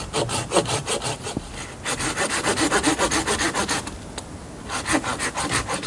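Hand saw cutting through a dead fallen branch: quick back-and-forth strokes in three bouts, with short pauses between them.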